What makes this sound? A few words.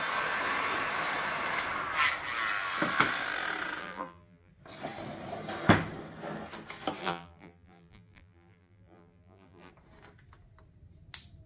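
heat gun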